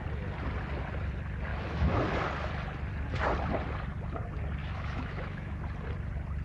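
Wind buffeting the microphone in a steady low rumble, with two brief swishing noises about one and a half and three seconds in.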